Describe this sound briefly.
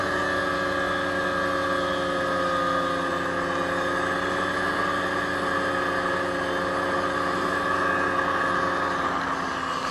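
Aerocruiser SA-1100 hovercraft under way.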